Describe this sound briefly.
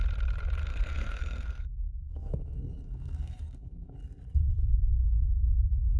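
Deep cinematic rumble of a sound-design drone under the opening titles.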